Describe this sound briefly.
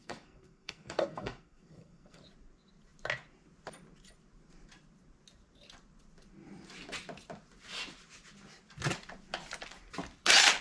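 DeWalt cordless drill with a socket extension running down the 12 mm crankcase nuts of a two-stroke engine in short bursts.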